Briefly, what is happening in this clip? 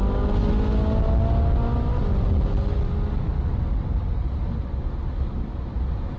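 Ferrari 458 Spider's naturally aspirated V8 accelerating through the gears: its pitch climbs in each gear and drops at each upshift.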